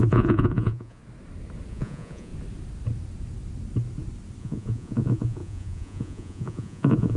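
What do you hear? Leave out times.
Low, steady rumble of wind on the camera's microphone, with bumps and knocks from the camera being handled and moved.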